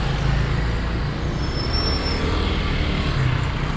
Nantian Rd., East Dist., Chiayi City - Walking through the traditional market
Walking through the traditional market, Traffic sound, Bird sound, Many motorcycles
Chiayi City, Taiwan